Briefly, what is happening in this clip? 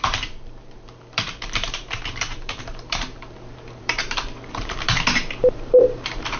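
Typing on a computer keyboard.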